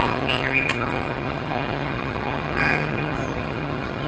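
Birds calling, with harsh crow-like caws, a few in the first second and one near three seconds in. A sharp metallic clink about a second in as the steel frying pan is set on the grill's wire grate.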